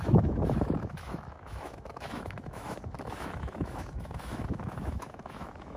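Footsteps through deep snow, coming in short, uneven strokes, over a low rumble of wind on the microphone.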